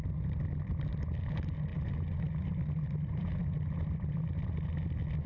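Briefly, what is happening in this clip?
Wind buffeting the microphone of a camera riding down a loose gravel road by bicycle, a steady low rumble along with the tyres crunching over gravel.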